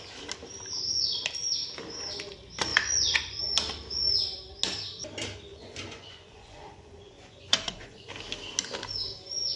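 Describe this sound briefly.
A bird chirping in quick runs of short down-slurred notes, in two bouts, with a few sharp clinks of a steel ladle against the cooking pot as the curry is stirred.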